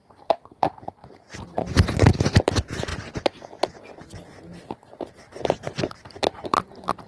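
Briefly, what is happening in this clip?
Close-miked crunching as a chunk of baked clay ('Punjabi mitti') mixed with slate pencil pieces is bitten and chewed.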